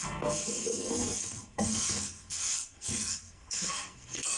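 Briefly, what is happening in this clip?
Wooden spatula scraping and stirring sesame seeds around a metal karahi.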